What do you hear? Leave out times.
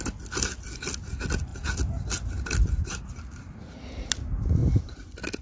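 Knife blade cutting and scraping bark off an oak log in short, irregular strokes, peeling back the surface to check how deep the woodworm has gone.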